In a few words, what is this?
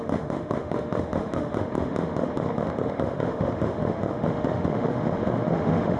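fireworks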